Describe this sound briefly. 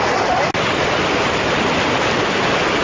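Steady rushing of water, a continuous even hiss.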